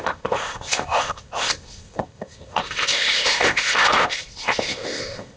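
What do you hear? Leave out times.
An ink blending tool rubbed in short, scratchy strokes over the edge of a sheet of paper to ink and distress it, with the paper rustling as it is handled and turned.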